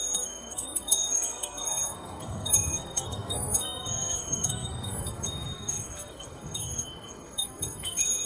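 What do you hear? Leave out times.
Wind chimes tinkling.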